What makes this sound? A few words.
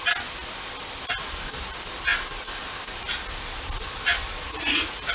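crochet hook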